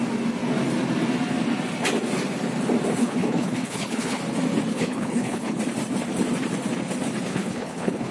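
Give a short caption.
SOR NB 12 city bus heard from inside the passenger cabin, pulling away and driving on.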